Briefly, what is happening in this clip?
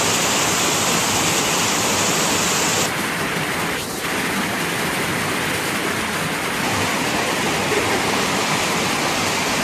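Steady rush of water over the rocks of a shallow jungle stream.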